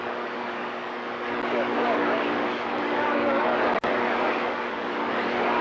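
CB radio receiver hiss and static with a faint, garbled voice coming through from about one and a half seconds in, over a steady low hum. The audio drops out briefly about four seconds in.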